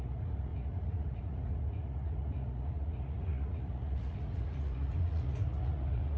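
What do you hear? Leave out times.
Volvo D8K six-cylinder diesel of a Volvo B8RLE bus with a ZF EcoLife automatic gearbox, heard from inside the passenger cabin: a steady low idle at a standstill.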